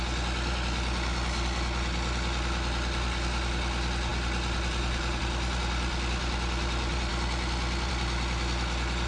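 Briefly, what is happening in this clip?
A 40-year-old John Deere tractor's six-cylinder diesel engine running loud and steady at a constant speed.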